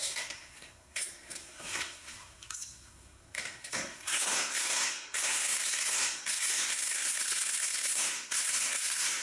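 Impact wrench hammering the flywheel nut of an Onan engine tight, in several runs over about five seconds. Before it, small metal clinks as the washers and nut are fitted by hand.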